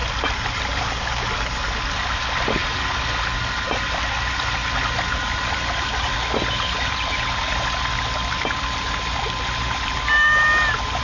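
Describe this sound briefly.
A thin stream of water from a miniature electric water pump pouring and trickling into a small plastic pond, with a few scattered drips or clicks and a faint steady tone.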